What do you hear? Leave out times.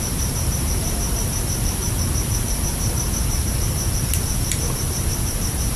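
Crickets trilling steadily in a night chorus, with a continuous low rumble underneath.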